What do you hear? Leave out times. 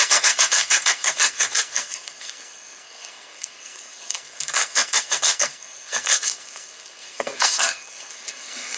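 Small hacksaw cutting a slot into the rim of a cardboard tube.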